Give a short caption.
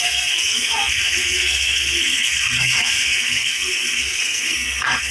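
Chicken liver frying in oil in a steel kadhai: a steady sizzle.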